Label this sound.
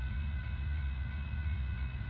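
railroad crossing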